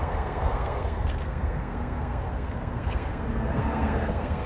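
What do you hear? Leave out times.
Steady low background rumble and hiss with a few faint ticks, no distinct event.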